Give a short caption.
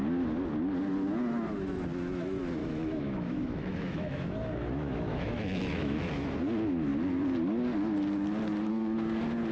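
A 250cc four-stroke MX2 motocross bike's engine at race pace, revving up and dropping back again and again as the throttle is worked and gears change over ruts and jumps.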